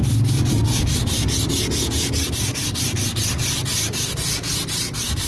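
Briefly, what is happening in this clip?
Sandpaper dry-sanding cured body filler on a car fender by hand, in quick, even back-and-forth strokes, held flat with light pressure to knock down a high spot.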